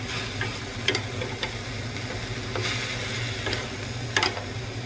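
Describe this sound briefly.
Buffalo meat and water spinach sizzling as they are stir-fried in a metal frying pan, with frequent taps and scrapes of chopsticks against the pan.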